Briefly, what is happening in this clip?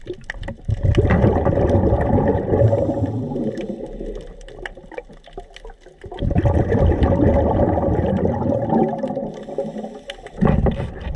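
Scuba diver breathing through a regulator underwater.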